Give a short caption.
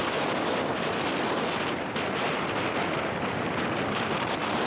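Steady rush of wind and water heard from a moving boat, with wind blowing on the microphone.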